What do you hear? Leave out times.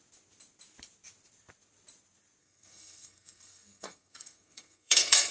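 Steel spoons clinking against glass plates, as chicken pieces are scooped and turned in a dry flour-and-crumb coating. The clinks are scattered.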